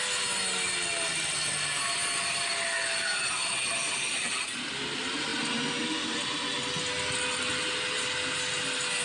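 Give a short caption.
Handheld electric power tool cutting the edge of a wooden speaker-box panel: a continuous motor whine that sags and recovers in pitch as the cutter bites, over a gritty cutting noise.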